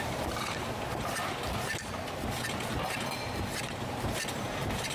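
Busy noodle-shop ambience: a steady background din with many short, sharp clicks and knocks scattered throughout.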